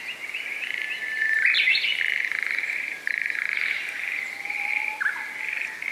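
Animal calls: a run of buzzy trills at one high pitch, several in a row with short breaks, with a couple of brief rising chirps mixed in. They cut off abruptly at the end.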